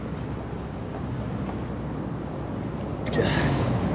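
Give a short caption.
City street traffic: cars and buses running past with a steady low engine hum, broken by a few sharp clicks or knocks.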